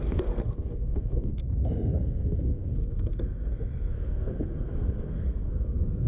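Wind buffeting the microphone of a kayak-mounted camera on open sea, a steady low rumble, with a few light clicks about one and a half to two and a half seconds in.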